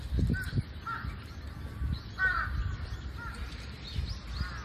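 Birds calling outdoors, short calls repeating roughly once a second, with a few low thumps on the microphone about half a second in.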